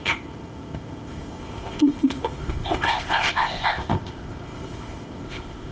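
A woman laughing hard: two short, loud low bursts about two seconds in, then a second or so of high, cackling laughter.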